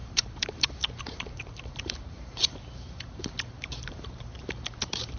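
Someone chewing grapes close to the phone's microphone: faint, irregular clicking and crunching, over a low rumble.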